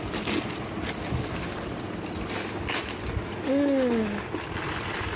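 Clear plastic wrapping crinkling and rustling in short bursts as it is handled and pulled off a new pressure cooker. A brief falling tone, like a short hum from a voice, comes about three and a half seconds in.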